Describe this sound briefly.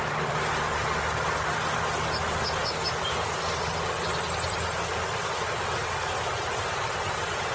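Water pouring down a boulder water feature in a steady splashing rush, over a steady rumble of road traffic and vehicle engines.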